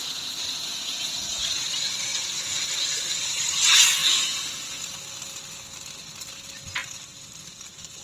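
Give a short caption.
Egg and tomato sizzling in a wok over a wood fire.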